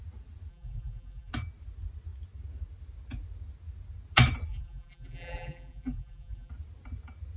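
A few sharp, isolated metallic clicks and taps over near silence, the loudest about four seconds in, from a snap ring and small tool being worked into place by hand on a rifle chassis buttstock.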